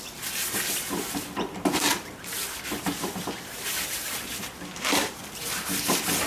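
Soft, scattered rubbing and rustling of gloved hands working salt into a whole lamb carcass lying on a plastic sheet, with a couple of sharper knocks.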